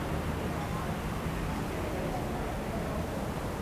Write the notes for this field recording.
"Terrace one hour after sunset last April’s day walking around with radio in the time of COVID19" Soundscape with radiowalk, Chapter CLXX of Ascolto il tuo cuore, città. I listen to your heart, city, Friday, April 30th, 2021. Fixed position on an internal terrace at San Salvario district Turin, one year and fifty-one days after emergency disposition due to the epidemic of COVID19. I walked all-around at the beginning with my old National Panasonic transistor radio, scanning MW from top (16x100) to down (5.3x100) frequencies. One year after a similar recording on the same date in 2020 (61-Terrace at sunset last April day). Start at 9:25 p.m. end at 9:58 p.m. duration of recording 33'33'', sunset time at 8:32 p.m.